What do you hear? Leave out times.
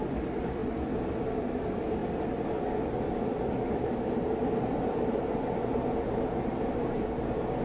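Athens metro train running between stations, a steady rumble with a constant low hum from the car and track.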